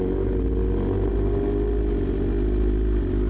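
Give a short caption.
BMW M1000RR's inline-four engine running steadily at low revs, its pitch drifting gently up and down.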